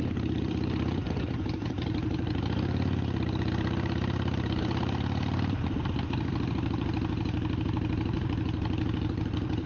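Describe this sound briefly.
Harley-Davidson Sportster 883 Iron's air-cooled V-twin engine running as the motorcycle is ridden, its pitch rising and falling a little several times with the throttle.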